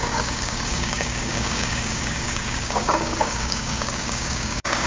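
Hot oil sizzling in a frying pan under freshly added chopped cabbage and a tempering of dals, mustard seeds and green chillies: a steady frying hiss, broken for an instant near the end.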